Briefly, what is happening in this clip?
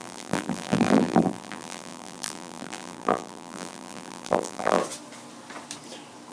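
Boston Terrier puppies moving about in a plastic kiddie pool: scattered short scrabbles and taps with a few brief puppy squeaks.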